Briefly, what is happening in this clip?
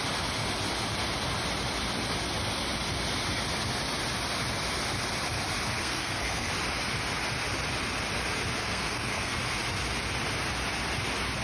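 Steady rushing of water cascading down man-made rock waterfalls into a lagoon.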